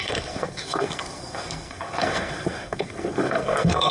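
Scattered light knocks and clicks as the gyro-stabilised camera mount is handled and set down onto its platform on the helicopter seat, most of them near the start, about a second in, about two seconds in and near the end.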